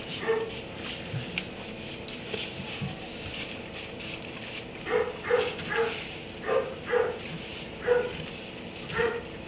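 Dog barking in a kennel: two short barks at the start, then a run of about seven barks from roughly five to nine seconds in, over a steady background hiss.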